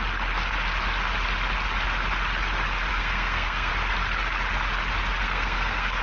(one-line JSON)
{"title": "Weißwasser, Germany - Water pump 9", "date": "2016-10-18 17:10:00", "description": "Water needs to be constantly pumped from the ground around the mine area to prevent flooding. Along this road there is a pump every 100 meters or so.", "latitude": "51.49", "longitude": "14.61", "altitude": "169", "timezone": "Europe/Berlin"}